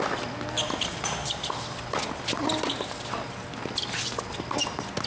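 Tennis rally on a hard court: a string of sharp pops from racket strokes and ball bounces, with quick footsteps and shoes squeaking and scuffing on the court surface.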